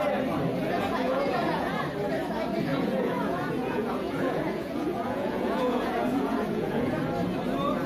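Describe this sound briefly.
A crowd of people talking at once: steady, overlapping, indistinct chatter with no single voice standing out.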